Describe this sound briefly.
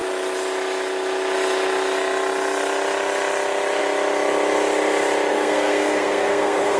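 The Rite 750 Earthquake tractor's Detroit Diesel 12V92 two-stroke V12 diesel running under load as it pulls a 20-bottom moldboard plow through the soil. It makes a loud, steady engine note with a strong pitch.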